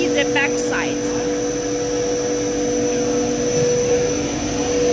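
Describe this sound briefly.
Polyethylene film blowing machine running.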